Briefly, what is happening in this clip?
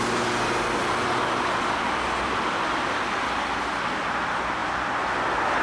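Fire brigade vehicles driving past in traffic, with a steady roar of engines and tyres.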